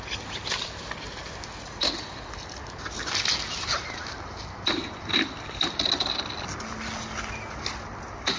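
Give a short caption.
A magnet-fishing magnet on a rope landing on and dragging over thin lake ice: scattered sharp clicks and knocks.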